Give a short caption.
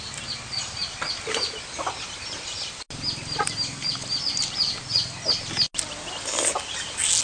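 Chickens clucking, with long runs of rapid, repeated high chirps and a steady high tone.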